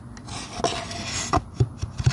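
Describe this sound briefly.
Drilled fiberglass plate handled against the steel driveshaft of an outboard lower unit.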